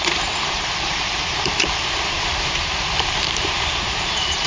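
A knife slicing a bell pepper on a small cutting board: a few sharp taps of the blade on the board, the loudest about one and a half seconds in, over a faint steady outdoor hiss.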